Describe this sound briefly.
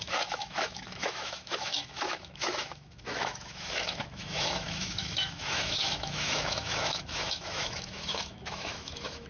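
Crushed ice poured over raw blue crabs in a large metal basin.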